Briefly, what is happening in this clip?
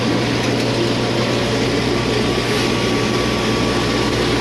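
The water pump of a hydroponic system humming steadily, with water splashing from the return pipe into the reservoir.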